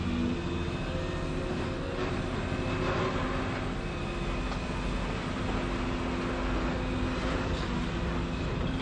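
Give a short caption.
Volvo EC235EL excavator running steadily at work: the diesel engine and hydraulic pump hum with a whine that shifts slightly in pitch as the hydraulics are worked, and a few faint knocks.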